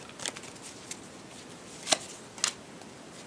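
Tarot cards being handled and one card laid down on a cloth-covered table: a few faint, crisp card flicks, the two clearest about two and two and a half seconds in.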